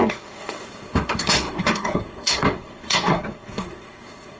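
Steel screw clamps being handled and shifted on a wall rack: metal clanks and rattles in several short clusters, then lighter handling noise.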